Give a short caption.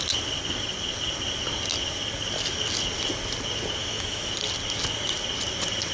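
Steady high chirring of insects, with a few scattered sharp clicks and knocks.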